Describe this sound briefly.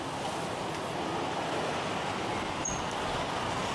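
Steady street traffic noise, with a few short sharp clicks over it.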